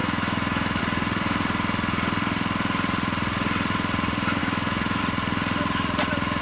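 Motorised sugarcane juice crusher running. A small engine chugs steadily and rapidly, driving the belt, flywheel and steel rollers while cane stalks are fed through and crushed. The sound cuts out for an instant near the end.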